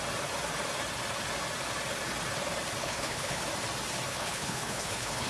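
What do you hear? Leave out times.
6FT-PH corn peeling and grinding machine running steadily: a dense, even mechanical noise, with ground corn grits pouring from its outlet into a plastic basin.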